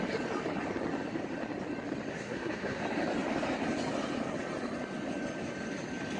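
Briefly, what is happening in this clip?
A BNSF freight train of tank cars, boxcars and flatcars rolling past at a grade crossing: steady wheel and car rumble with the click of wheels over rail joints.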